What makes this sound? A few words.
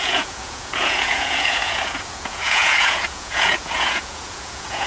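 scraping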